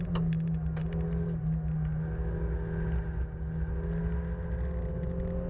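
Cabin sound of a 1989 Honda Civic ED7's four-cylinder engine running hard on track, with a few sharp clicks about half a second to a second in. The engine note then climbs steadily as the car accelerates through and out of a corner.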